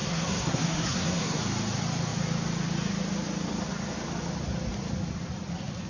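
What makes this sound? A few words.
motor vehicle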